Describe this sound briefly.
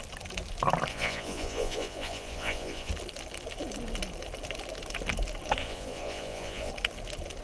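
Underwater ambience heard by a submerged camera.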